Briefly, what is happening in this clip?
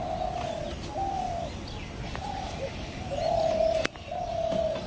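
A dove or pigeon cooing in a long series of short repeated calls.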